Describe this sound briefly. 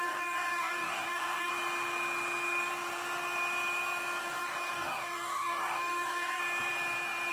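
CLEANmaxx cordless cyclone hand vacuum running with a steady motor whine while its small brush nozzle works a car's carpet floor mat.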